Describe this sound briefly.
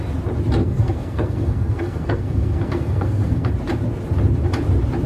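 A swan boat under way: a steady low rumble with scattered clicks and rattles from its drive.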